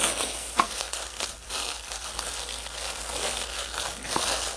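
Plastic packaging crinkling and crackling as hands twist and pull at a stiff, hard-to-open plastic packet, with a sharp crackle about a second in.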